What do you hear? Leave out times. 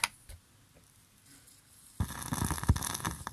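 A few sharp clicks and knocks while a 7-inch vinyl single is changed on a turntable.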